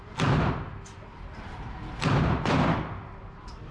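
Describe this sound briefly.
Handgun shots on an indoor shooting range: about eleven sharp cracks at irregular spacing, some in quick pairs, each trailing off in a short echo.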